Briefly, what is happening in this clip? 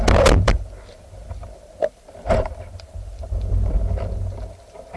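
Underwater knocks and scrapes picked up through a speargun-mounted camera's housing, with a low water rumble.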